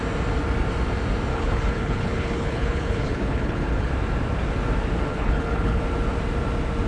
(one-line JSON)
{"title": "Seidlstraße, München, Deutschland - underpass, little traffic, in the evening", "date": "2020-07-06 23:20:00", "latitude": "48.14", "longitude": "11.56", "altitude": "531", "timezone": "Europe/Berlin"}